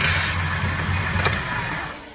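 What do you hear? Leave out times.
Homemade wood lathe's motor humming while a hand-held chisel cuts the spinning wooden vase, scraping in irregular bursts.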